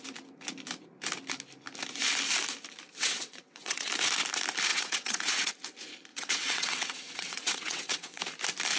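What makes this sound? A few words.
plastic bag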